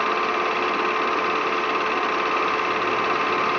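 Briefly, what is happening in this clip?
Film projector running steadily, its motor and film mechanism making an even, unchanging whirr and clatter.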